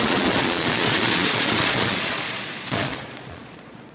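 Fireworks display: a dense, even crackle of many bursts that fades over the second half, with a sharp bang about three seconds in and another at the very end.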